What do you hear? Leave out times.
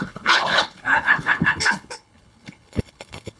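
Two puppies play-fighting over a crumpled brown paper bag, growling and barking in short, irregular bursts, with sharp rustles and clicks in between.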